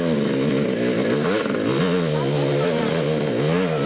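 Motocross motorcycle engines revving, the pitch rising and falling again and again as the riders open and close the throttle on a dirt track.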